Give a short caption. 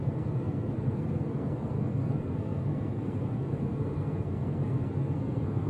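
Steady cabin noise of an airliner in flight, heard from inside the passenger cabin: an even, low drone of engines and airflow that holds at one level without change.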